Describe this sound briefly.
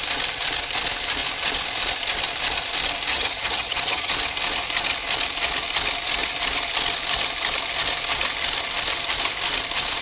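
Motorized garter carriage travelling along the needle bed of a Brother KH-930 knitting machine, knitting rows of garter stitch: a fast, steady mechanical clicking with a high whine.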